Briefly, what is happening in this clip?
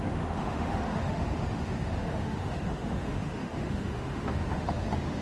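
Steady low rumble of street traffic passing, with no clear single event standing out.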